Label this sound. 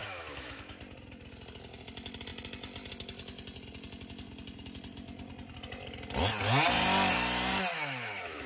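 chainsaw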